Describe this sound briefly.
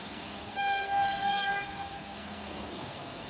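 CNC router spindle cutting through a wooden board, with a steady hiss of compressed air blowing the chips out of the cut.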